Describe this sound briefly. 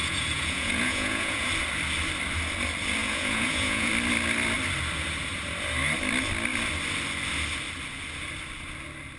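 Motocross dirt bike engine heard from on board, revving up and down as the rider works the throttle and gears.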